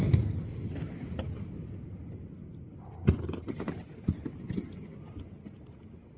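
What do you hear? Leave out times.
Aerial fireworks shells bursting.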